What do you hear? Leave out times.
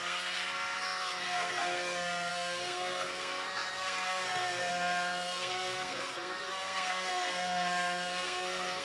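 Engine of a control-line aerobatic (F2B) model aircraft running in flight. Its pitch rises and falls again and again as it circles and manoeuvres.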